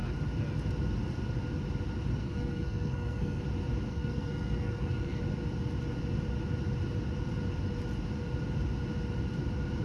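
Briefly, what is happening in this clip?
Cabin noise of a Boeing 737-800 on final approach, heard over the wing: a steady rush of airflow and CFM56-7B engine noise, with two thin steady tones running through it.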